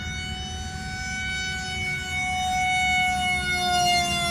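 Electric motor and propeller of a foam-board RC F-18 model plane in flight: a steady high whine with several overtones. It grows louder and rises slightly in pitch as the plane comes close, then drops in pitch about four seconds in as it passes.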